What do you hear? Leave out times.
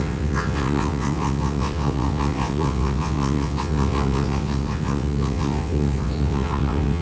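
Rabbits nibbling and chewing a red hot pepper: a fast run of small, crisp bites and chewing clicks.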